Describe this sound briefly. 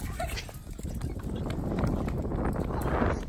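Wheels of a pulled collapsible wagon rolling over asphalt.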